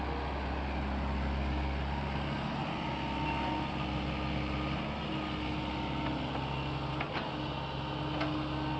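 SANY SY75C excavator's diesel engine running steadily under working load, with whining tones that come and go as the machine slews and moves. Two short clanks sound near the end.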